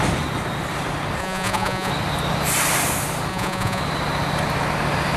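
A steady low machine hum, with a short hiss of escaping air about two and a half seconds in.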